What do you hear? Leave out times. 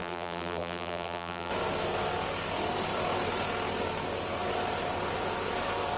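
Tree-trimming helicopter carrying a long hanging saw boom, flying overhead: a steady, loud drone of rotor and engine.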